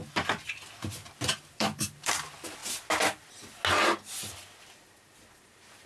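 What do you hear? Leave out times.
Woodworking shop sounds.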